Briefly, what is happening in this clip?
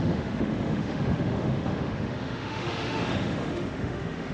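Wind rushing over the microphone of a moving Vespa scooter, with the scooter's engine running underneath.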